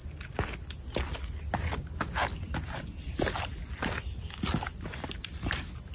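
Footsteps of a hiker on a dirt trail at a steady walking pace, over a continuous high-pitched drone of insects.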